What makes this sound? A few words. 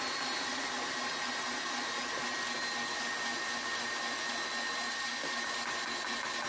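stand mixer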